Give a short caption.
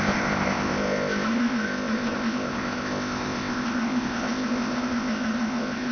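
Powermate PWB163150E walk-behind leaf blower's 163cc four-stroke engine on its first start.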